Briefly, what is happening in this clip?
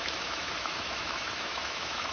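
Sweet potato slices deep-frying in hot oil in a wok: a steady sizzle with fine crackles.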